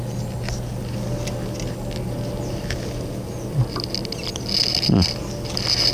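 Hand brace bit being set into a wooden board: a knock about four and a half seconds in, then short bursts of scraping and crunching as the bit starts to bite into the wood.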